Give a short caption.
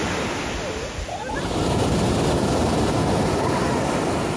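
Sea waves breaking on a sandy beach.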